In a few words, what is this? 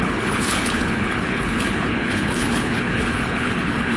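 footsteps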